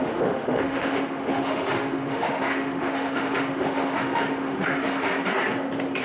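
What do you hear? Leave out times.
Hand tools working on a floor drain fitting.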